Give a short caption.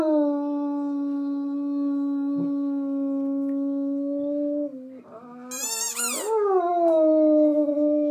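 Great Dane howling: four long, steady howls with short breaks between them. Each howl starts with a few high squeaks from a squeaky dog toy.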